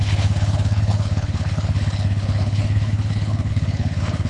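An engine running steadily with an even, fast throb.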